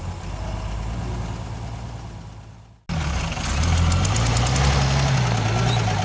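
Old army vehicle engines running. A Shaktiman truck's engine hums low and steady, growing fainter. After a sudden cut partway through it is closer and louder, with a Shaktiman truck and a WWII-era jeep running and an engine revving up and back down.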